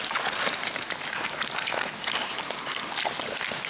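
A porcupine gnawing on an apple core: faint, irregular crunching clicks, several a second.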